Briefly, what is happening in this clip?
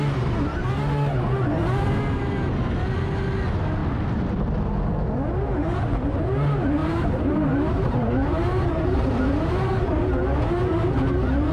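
Drift car engine revving hard.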